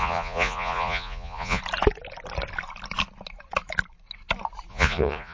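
River water splashing and sloshing against a GoPro held at the surface, with many irregular sharp splashes as the camera dips in and out of the water.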